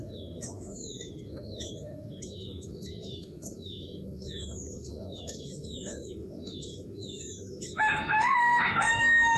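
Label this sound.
rooster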